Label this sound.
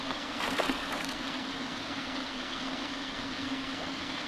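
fish splashing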